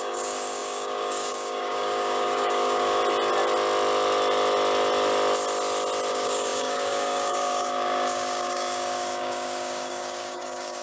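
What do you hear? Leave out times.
Gravity-feed spray gun hissing steadily as it sprays a finish onto wooden boxes, with short breaks in the hiss. A steady whine of machinery runs underneath.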